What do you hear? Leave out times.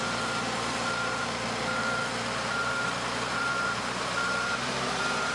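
Komatsu D39PX crawler dozer's diesel engine working under changing load.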